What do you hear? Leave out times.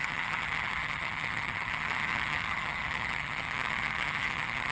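Onboard sound of a racing kart's Briggs & Stratton Animal single-cylinder four-stroke engine running steadily at race speed, mixed with wind and road noise on the kart.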